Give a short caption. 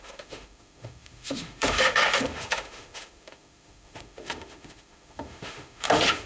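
Hand seamer clamping and bending up the half-inch edge of a sheet-metal end cap, with irregular bursts of metal scraping and rubbing, sheet metal flexing, and a few sharp clanks.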